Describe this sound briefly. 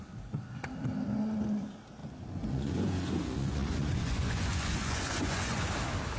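A car moving along a flooded road.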